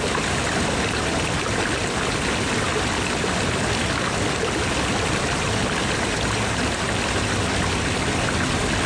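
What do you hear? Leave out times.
Several stone dragon-head spouts pouring steady jets of water that splash into a pond.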